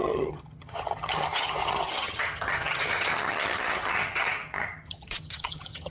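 Roofing nails poured from a cardboard box, rattling and clattering for about four seconds into a toilet bowl heaped with coffee grounds and glitter. A few sharp clicks follow, and near the end a short tune of descending chiming notes starts.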